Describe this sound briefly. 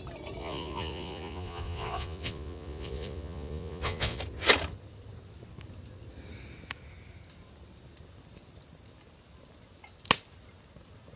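Small clinks and knocks of a cup and tableware on a camp table.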